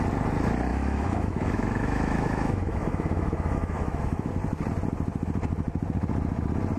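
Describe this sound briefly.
Yamaha XT 660Z Ténéré's single-cylinder engine running while riding, a steady note whose pitch shifts a few times.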